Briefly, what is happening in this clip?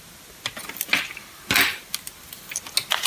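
A few small, sharp clicks and taps of metal tweezers and a soldering iron tip against an LED circuit board as a faulty surface-mount LED chip is desoldered and lifted off.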